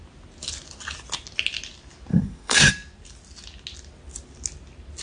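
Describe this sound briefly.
Small plastic zip-lock bags crinkling as they are handled and emptied, with beads tipped out of them into a glass bowl of slime glue.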